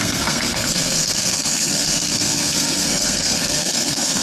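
Striped bass fillet sizzling in hot oil in a cast-iron skillet on a camp stove: quick crackling pops for about the first second, then a steady hiss.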